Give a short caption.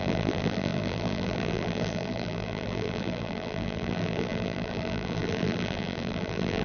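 Freight train passing close by.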